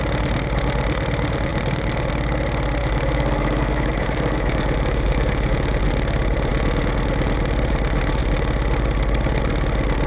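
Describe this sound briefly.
Small engine of a radio-controlled model airplane running at idle, heard close up from a camera on the airframe.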